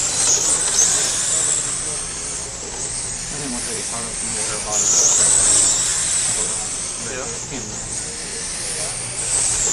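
Radio-controlled late model race cars lapping a dirt oval: a high-pitched motor whine with tyre hiss that swells and fades as the cars pass, loudest about halfway through. Faint voices sound underneath.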